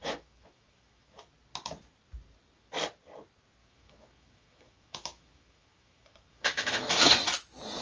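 Scattered faint clicks, about one a second, then a louder, noisier sound lasting about a second near the end.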